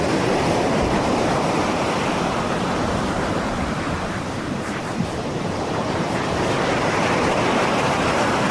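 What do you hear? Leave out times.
Ocean surf.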